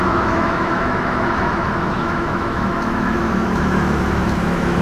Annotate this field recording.
Traffic Sound, Binaural recordings, Sony PCM D50 +Soundman OKM II